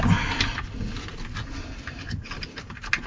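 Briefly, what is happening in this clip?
Hands handling charger cables and a webbing strap around a plastic-cased battery.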